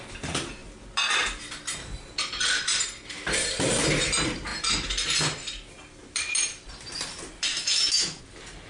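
Metal and glass equipment clinking and clanking as it is handled and packed away, with irregular sharp knocks scattered throughout.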